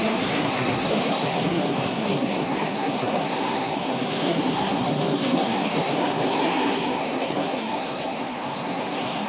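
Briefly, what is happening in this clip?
LHB passenger coaches of an express train passing through at high speed close by: a loud, steady rush of wheels rumbling and clattering on the rails.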